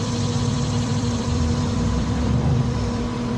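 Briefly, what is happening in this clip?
Carrier 3-ton R410A air-conditioner condensing unit running: a steady hum from the compressor with the rush of the condenser fan.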